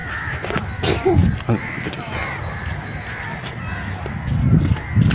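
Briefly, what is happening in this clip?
Crows cawing.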